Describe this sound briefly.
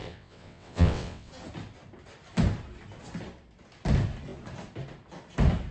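Feet landing hard on a wooden floor as fencers lunge and recover.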